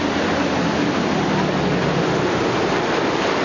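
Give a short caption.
Steady rush of waves and surf at an inlet, with wind on the microphone.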